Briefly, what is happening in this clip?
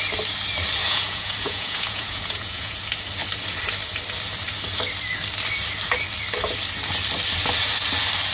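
Apple wedges sizzling in a hot nonstick frying pan. The sizzle starts just as they are tipped in and carries on steadily, while a wooden spatula turns them with a few sharp knocks and scrapes against the pan.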